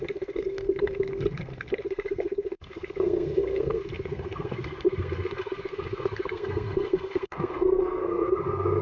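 Underwater sound picked up by a camera in a waterproof housing while snorkeling in shallow, rough water: sloshing water and many small crackling clicks over a steady hum. It cuts out for an instant twice.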